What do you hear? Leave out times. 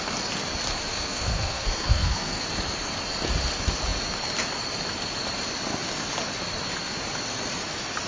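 Night-time insect chorus.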